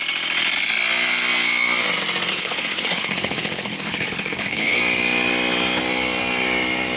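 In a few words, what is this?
moped engine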